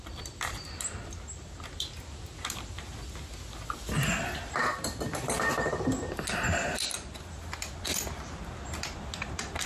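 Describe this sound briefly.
Metal tools and parts clicking and clinking while a seized throttle linkage on a 2003 Harley-Davidson V-Rod is worked free.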